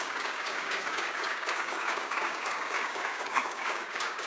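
Audience applauding steadily: many hands clapping together at the close of a lecture.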